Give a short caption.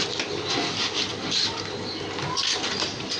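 Scattered small clicks, knocks and scrapes as a laminated-board TV cabinet door panel is handled, lifted off and fitted back against the cabinet by hand.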